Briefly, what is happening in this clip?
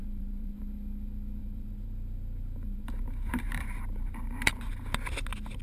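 Renault Clio 16S rally car's 16-valve four-cylinder engine running at low, steady revs, heard inside the cabin.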